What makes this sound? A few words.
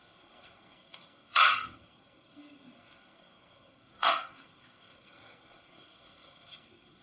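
spoon and pot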